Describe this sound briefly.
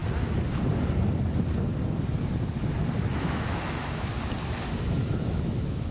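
Wind buffeting the microphone, a steady gusting rumble of noise, with the sea's surf mixed in.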